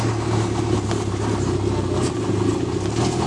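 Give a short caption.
Bus engine and drivetrain heard from inside the passenger saloon while the bus is under way, the engine note stepping up and down several times as it speeds up and changes gear.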